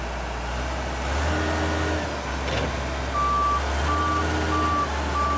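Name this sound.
backhoe loader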